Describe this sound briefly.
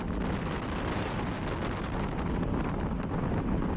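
Wind rushing over a phone microphone mounted outside the cab of a moving Eicher truck, with the truck's road noise underneath. Steady, with many short gusty crackles.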